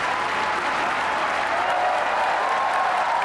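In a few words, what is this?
audience applause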